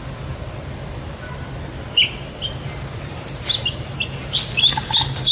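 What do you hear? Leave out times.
Ducklings peeping.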